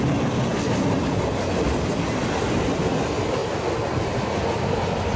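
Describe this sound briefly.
Freight train's tank cars and boxcars rolling past close by: a steady rumble and clatter of steel wheels on rail.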